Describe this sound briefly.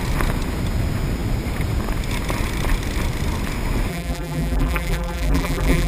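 Steady wind and water noise around an open boat, mostly a low rumble, with a few faint clicks.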